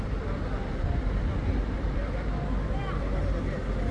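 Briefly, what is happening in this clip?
Steady low rumble of street traffic and idling car engines, with faint, distant voices now and then.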